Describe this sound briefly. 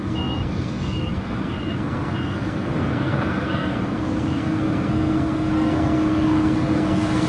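Heavy diesel machinery working sand on a quay: a wheel loader's engine running steadily.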